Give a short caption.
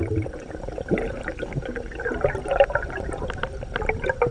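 River current heard underwater, a muffled gurgling rush with many small scattered clicks.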